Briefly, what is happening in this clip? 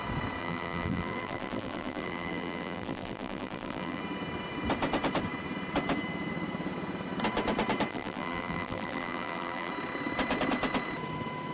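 GAU-18 .50-calibre machine gun fired from the door of an HH-60 Pave Hawk in about a dozen short bursts, each a quick string of shots, over the steady noise and whine of the helicopter cabin.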